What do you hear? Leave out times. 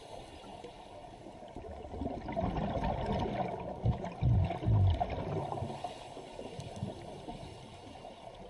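Scuba diver's exhaled breath bubbling out of a regulator underwater.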